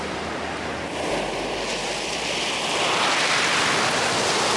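Gulf surf breaking and washing up over a beach of packed seashells, a steady rush of water and foam that grows a little louder about two and a half seconds in.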